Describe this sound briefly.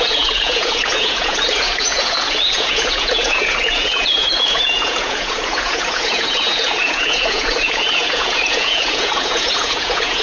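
Steady rain with trickling, pouring water, with short high squeaky mews from newborn kittens scattered through it.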